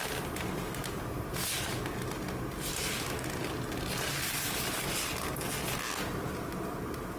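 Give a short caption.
Cardboard box of processed cheese being handled and turned over in the hands: several bursts of rustling and scraping of skin and fingers on cardboard.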